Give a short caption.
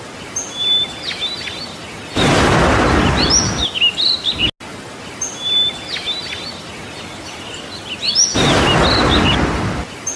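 Birds chirping over a steady background hiss.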